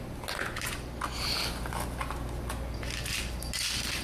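A metal spoon clinking and scraping against a stainless steel dog bowl as wet food is mixed into dry kibble: a string of short clicks with a few longer scrapes.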